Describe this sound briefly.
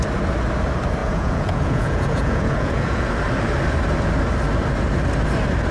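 Car engine running and road noise heard from inside the car's cabin while driving, a steady low drone.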